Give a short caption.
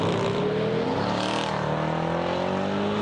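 Audi RS3 sedan with the ABT RS3-R tune, its turbocharged 2.5-litre five-cylinder accelerating hard past, the engine note climbing through the gears with a few quick upshifts. Other cars in the convoy drive past with it.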